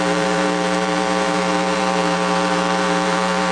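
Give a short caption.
Steady electrical mains hum: an unchanging buzzing stack of tones with no game sound beneath it. It is the sign of a dropout in the commentary audio feed.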